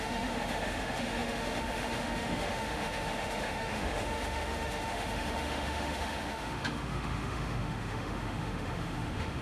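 Diesel tractor engines running steadily, with a thin steady whine through the first half and a brief click about nine and a half seconds in.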